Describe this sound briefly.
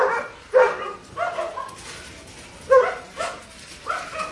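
Several shelter dogs barking at once, short barks following one another in quick succession, with a few whines sliding in pitch between them.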